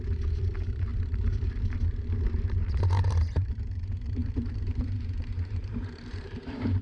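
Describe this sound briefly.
Mountain bike riding over a dirt forest trail: a steady low rumble of knobby tyres and bike movement, with a few sharp knocks from bumps.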